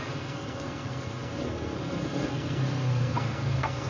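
Steady low rumble of street traffic that swells a little in the last second, with a sharp click just before the end.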